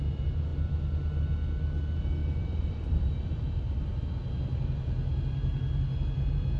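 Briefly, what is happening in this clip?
Cabin noise of a Volvo B5TL double-decker bus on the move: the steady low drone of its four-cylinder diesel engine and drivetrain, with faint high whines that slowly shift in pitch.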